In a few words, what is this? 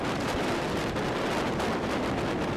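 wind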